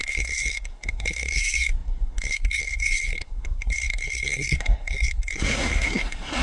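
Ice-fishing reel whirring with a thin high whine, in runs broken by short pauses, as a hooked crappie is cranked up through the hole. Wind rumbles on the microphone throughout, with a louder rush near the end.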